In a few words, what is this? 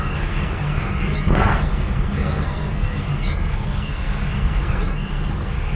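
bird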